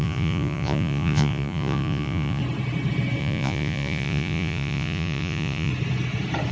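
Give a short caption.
Excavator diesel engine running steadily under load, with a faint hydraulic whine, while its bucket dumps soil into a steel truck dump bed.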